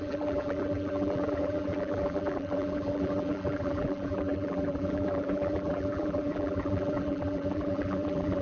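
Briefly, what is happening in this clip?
Boat engine running steadily, a continuous droning hum with a fixed pitch.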